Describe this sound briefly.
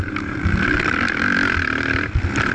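Racing ATV engine running hard, heard from on board, revving up and down as the rider works the throttle, with knocks and rattles from the rough dirt track.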